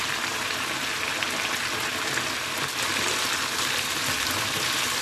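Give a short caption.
Canned mackerel sizzling in a frying pan as its soy sauce, mirin, sake and sugar sauce boils down, the sizzle growing louder in steps as the liquid reduces. A wooden spatula stirs through it.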